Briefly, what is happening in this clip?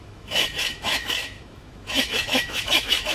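Hand saw cutting through a dead wooden pole for firewood with quick, even back-and-forth strokes in several runs.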